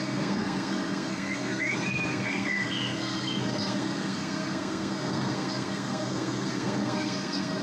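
Small songbirds chirping in short bursts of high chirps over a steady low background hum; the sound cuts off suddenly just before the end.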